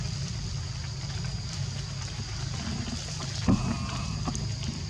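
Forest ambience: a steady high-pitched insect drone over a low rumble, with one sharp click a little past halfway through.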